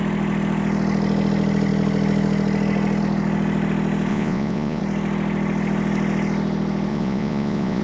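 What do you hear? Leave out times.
Mini excavator engine running at a steady idle.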